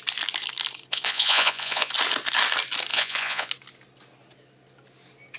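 Crinkly wrapper of a hockey card pack being torn and crumpled, a dense crackling for nearly four seconds that then stops.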